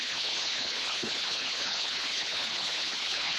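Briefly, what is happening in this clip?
A hailstorm with heavy rain, hail and rain coming down hard as a loud, steady, dense hiss.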